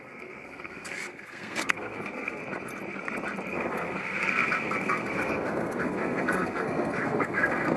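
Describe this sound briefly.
Bicycle riding noise, wind on the microphone and tyres on concrete, with the quick patter of a dog's paws trotting alongside on the pavement.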